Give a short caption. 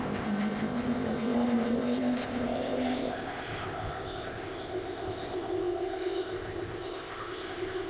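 Twin jet engines of a United Boeing 737-900 airliner on short final.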